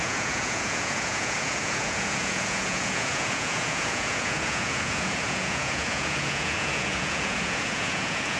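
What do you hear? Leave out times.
Steady rushing roar of a swollen, fast-flowing mountain river running high and white after heavy rainfall.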